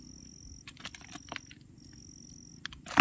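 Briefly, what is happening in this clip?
A wet cast net being handled on mud: scattered small clicks and wet crackles.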